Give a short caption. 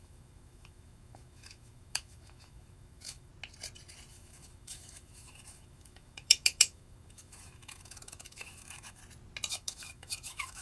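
A small metal spatula scraping and chipping pressed eyeshadow out of plastic compacts, with scattered sharp clicks and taps of metal on the compacts, some in quick clusters.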